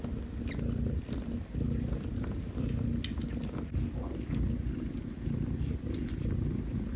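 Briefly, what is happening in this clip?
Domestic cat purring faintly and steadily, with a regular pulsing rhythm.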